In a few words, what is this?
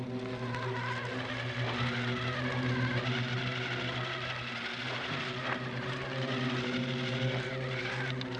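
RC model motor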